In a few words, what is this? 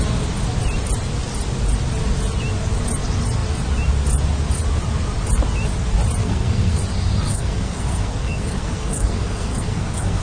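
cricket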